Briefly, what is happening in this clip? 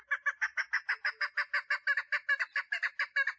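Female chukar partridge calling for a mate.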